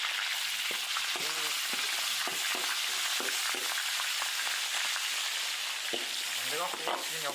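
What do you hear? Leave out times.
Fish heads frying in hot oil in a large iron wok, a loud steady sizzle.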